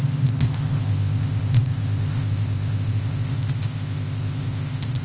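Steady low hum with four faint double clicks, each pair a split second apart, spaced every one to two seconds.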